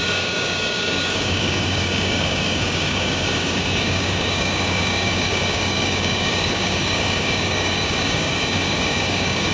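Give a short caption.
A 1988 Carrier International Series 27,500 BTU through-wall air conditioner running in cooling mode, its Toshiba rotary compressor working: a steady rush of fan air with a constant hum and whine beneath.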